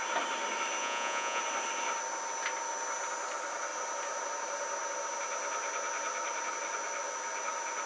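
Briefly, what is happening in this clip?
Harrison M250 metal lathe running steadily with its chuck spinning, a constant machine whine with a thin high tone over it, while a boring tool works inside the bore of a tube.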